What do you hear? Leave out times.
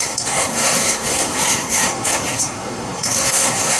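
Metal tongs clanking and scraping against thin iron mini griddle plates on a wire rack.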